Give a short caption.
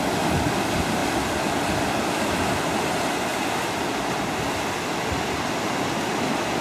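Surf breaking and washing over a shore of dark rounded stones, a steady rushing of waves and foam.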